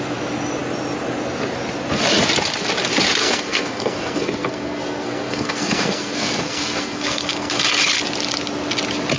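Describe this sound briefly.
Plastic trash bags crinkling and cardboard boxes scraping and knocking as they are rummaged through inside a steel dumpster, in irregular bursts.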